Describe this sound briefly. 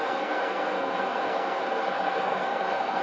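Geared-head metal lathe running under power with the leadscrew feeding the carriage along a long screw being thread-cut: a steady gear whine and motor hum.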